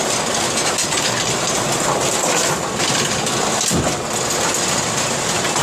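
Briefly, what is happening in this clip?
Brunswick A2-style bowling pinsetter running through a cycle: a steady mechanical clatter broken by several sharp knocks and clanks.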